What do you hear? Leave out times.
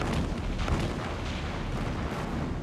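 Naval guns firing at night and shells exploding.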